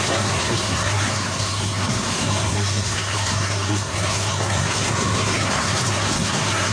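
Chicken and potato stew simmering in a metal pan, a steady bubbling hiss, as a spoon is stirred through it with a few faint knocks against the pan.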